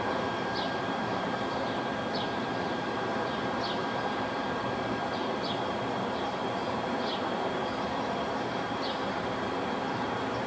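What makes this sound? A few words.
bird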